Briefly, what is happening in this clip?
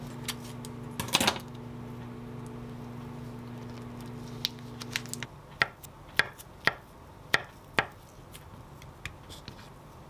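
A kitchen appliance hums steadily.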